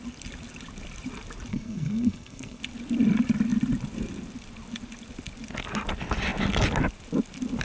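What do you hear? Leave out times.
Muffled underwater water noise heard through a camera housing, swelling and fading as the diver moves, with a few sharp clicks and knocks.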